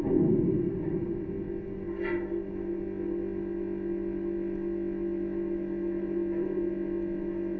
steps on the spiral staircase, also generator or aircon noise, contact mic recording